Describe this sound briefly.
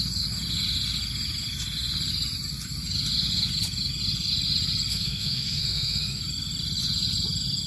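A steady insect chorus trills high and pulses in an even rhythm over a low steady rumble. A few short light clicks come through.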